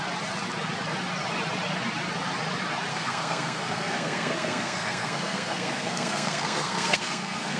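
Steady background hiss with a low hum, with one sharp click about six and a half seconds in.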